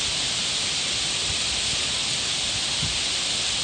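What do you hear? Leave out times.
Very heavy tropical downpour: a dense, steady hiss of rain.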